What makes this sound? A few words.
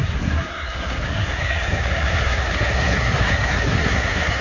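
motorcycle engine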